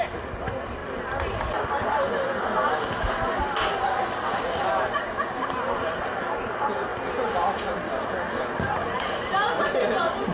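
Spectators' and players' voices chattering and calling out around a soccer pitch during play, with one sharp knock about four seconds in.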